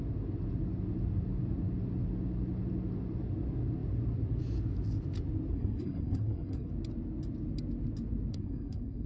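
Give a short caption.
Car engine and road noise heard from inside the cabin, a steady low rumble.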